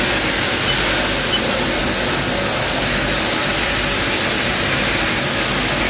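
Steady hiss with a faint low hum: background noise of a powered-up CNC vertical machining centre standing with its spindle stopped.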